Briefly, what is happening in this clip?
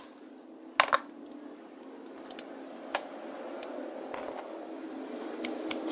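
Scattered sharp clicks and knocks.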